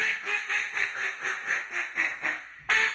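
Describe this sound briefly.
Duck call blown in a series of quacking runs.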